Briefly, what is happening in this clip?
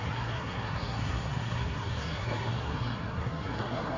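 Diesel shunting locomotive running steadily with a low drone.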